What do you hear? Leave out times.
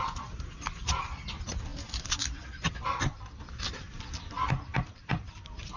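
Cleaver chopping raw chicken on a wooden chopping block: a few scattered knocks.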